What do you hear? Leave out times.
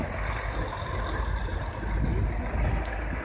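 Volvo FH truck tractor units' diesel engines running as they drive past at low speed, a steady low rumble.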